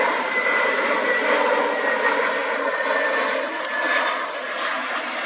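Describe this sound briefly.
Twin-engine jet airliner landing: a steady jet-engine rush with a faint high whine that slides a little lower.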